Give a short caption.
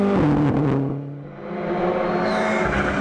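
Ford Fiesta R5 rally cars' 1.6-litre turbocharged four-cylinder engines at full throttle, passing again and again. The pitch climbs through each gear and drops at each quick gear change, and the sound briefly falls away between passes.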